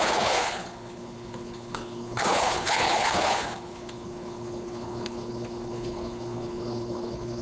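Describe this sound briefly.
Classic Army M15 airsoft electric gun firing on full auto, its gearbox cycling rapidly.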